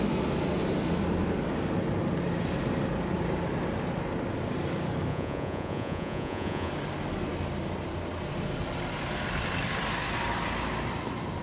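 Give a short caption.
Vintage Lisbon electric tram moving off along street rails.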